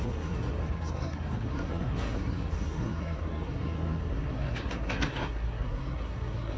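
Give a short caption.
Large crawler excavator's diesel engine running steadily.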